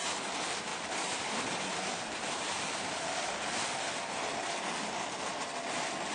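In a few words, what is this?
motorcycle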